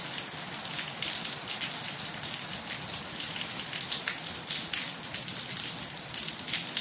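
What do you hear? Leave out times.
Steady rainfall: an even hiss dotted with many individual drops ticking.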